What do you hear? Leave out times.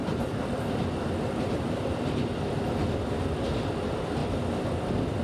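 KiHa 125 diesel railcar running at speed, heard from inside the passenger cabin: a steady low engine and running noise, with occasional clacks of the wheels over rail joints.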